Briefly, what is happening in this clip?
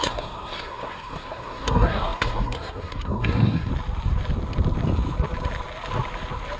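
Giant Trance full-suspension mountain bike climbing over rock and dirt, its tyres and frame giving many short knocks and rattles, while wind buffets the bike-mounted camera's microphone in low rumbling gusts. A faint steady whine runs underneath.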